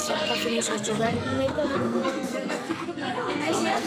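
Overlapping chatter of several people talking at once in a busy restaurant, with no single voice standing out.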